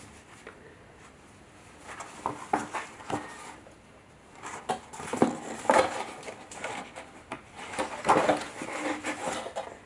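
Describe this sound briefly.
Hands handling a cardboard box and its contents: flaps pulled open, a plastic bag crinkling, and paper booklets rustling. Irregular rustles and small knocks come in clusters with short quiet pauses between them.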